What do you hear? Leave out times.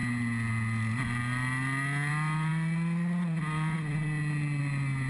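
KTM 144 SX supermoto's 144 cc two-stroke single-cylinder engine, heard from on board while ridden hard around a track. The engine note climbs and falls repeatedly as the bike accelerates, shifts and slows for corners, with quick rising sweeps now and then.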